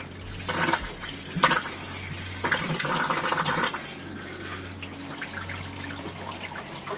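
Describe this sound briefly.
Hot-water heating loop being purged at the boiler: water rushing through an opened purge valve in irregular gushes, over a steady low hum.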